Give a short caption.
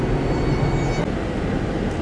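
Steady road and engine noise inside a car's cabin at highway speed, with tyres running on a cleared expressway.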